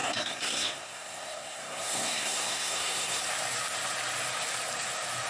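Onions and ground spices sizzling in hot oil in an aluminium pot while a silicone spatula stirs them. A short clatter of the spatula against the pot comes under half a second in, and the sizzling grows louder about one and a half seconds in as the stirring begins.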